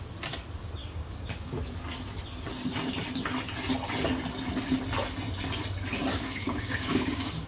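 Rice liquor poured from a bottle into a container of dried medicinal herbs: a faint, steady pouring trickle that starts about one and a half seconds in and stops shortly before the end.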